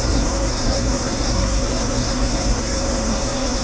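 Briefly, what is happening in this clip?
Summer insect chorus: a steady high-pitched buzz, with short rapid pulsed chirps a few times. Under it run a low rumble and a faint steady hum.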